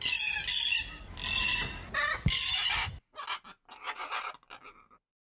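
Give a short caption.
Macaws squawking.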